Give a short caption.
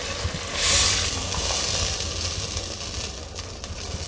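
Chicken pieces sizzling in a stainless steel pot.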